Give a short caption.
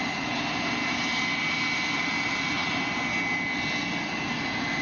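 Embraer Legacy 500 business jet's twin Honeywell HTF7500E turbofans running at taxi power as it rolls past.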